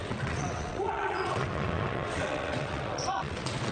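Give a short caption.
Futsal players' voices calling and shouting in a large, echoing sports hall, mixed with the thuds of the ball being kicked and bounced on the hard floor.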